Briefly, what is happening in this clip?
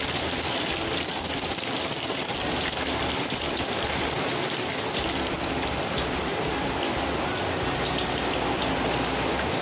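Egg batter deep-frying in hot oil in a wok, sizzling steadily.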